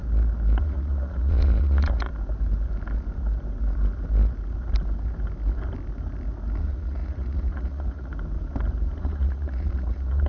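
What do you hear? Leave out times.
Low wind rumble on the microphone and road vibration from a mountain bike rolling along a paved lane, with a few short clicks and rattles from the bike.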